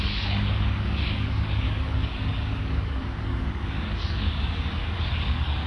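Steady low rumble of city street traffic, with a hiss of passing vehicles swelling now and then.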